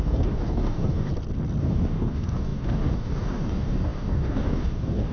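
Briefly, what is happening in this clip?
Mountain bike running fast down a dirt trail: steady, loud wind rushing over the action-camera microphone, with the tyres rumbling and rattling over loose gravel.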